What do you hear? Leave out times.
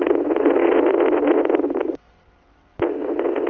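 Police radio traffic with the thin, narrow sound of a radio channel.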